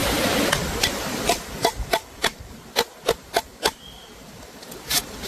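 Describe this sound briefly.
Sharp knocks on a wooden chopping board.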